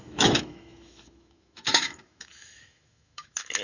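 A few short knocks and clicks: a louder one about half a second in, another near two seconds, and a quick run of clicks near the end.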